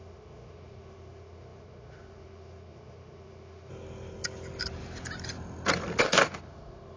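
Toy cars being handled: a few light clicks, then a louder clatter of hard toys knocking together about five and a half seconds in and again near the end, over a low steady hum.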